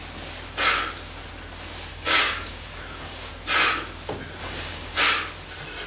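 A man's forceful breaths: four short, sharp exhales about a second and a half apart, one with each hanging knee tuck, the breathing of a man under strain.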